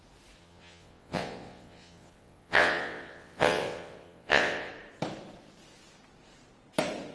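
Soldiers' boots stamping on a hard floor in drill movements: six sharp stamps at uneven intervals, each echoing briefly around the room.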